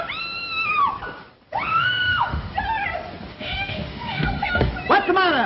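A woman screaming: two long, high, held screams, then shorter cries, and near the end a run of screams that slide down in pitch.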